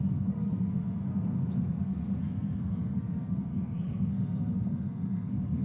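Steady low rumble on an outdoor nest-camera microphone, with faint short high bird chirps a few times.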